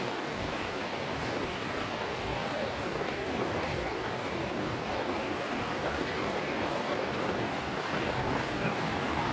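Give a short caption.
Heavy rain falling steadily on a wet asphalt lane.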